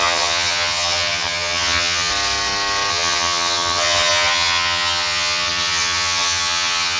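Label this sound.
hair clippers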